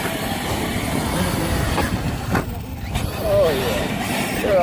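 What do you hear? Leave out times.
RC cars driving fast over a loose-dirt track: a steady rush of motors and tyres throwing up dirt, with a few sharp knocks as they land or hit the ground.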